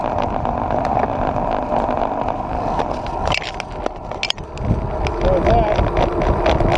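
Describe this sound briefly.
Wind and road noise on a camera mounted on a road bike while riding.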